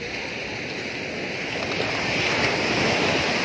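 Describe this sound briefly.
Sea surf breaking and washing up the beach.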